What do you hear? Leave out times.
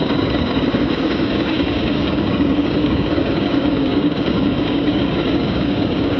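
Steady wind rush and road noise on a bike-mounted action camera's microphone during a road-bike descent at about 30 mph.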